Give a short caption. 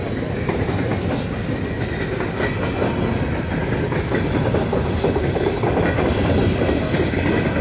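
Empty coal cars of a long freight train rolling past close by: a steady rumble and rattle, with the wheels clacking over the rail joints.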